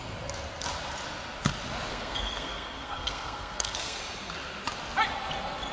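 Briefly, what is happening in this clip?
Badminton doubles rally: a string of sharp racket strikes on the shuttlecock.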